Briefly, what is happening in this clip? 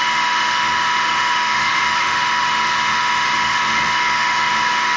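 18.5 kW Tesla disc sand pump with five discs and 20 mm gaps running steadily under load, a constant high whine over a rushing noise as it delivers sand-laden water into a steel drum.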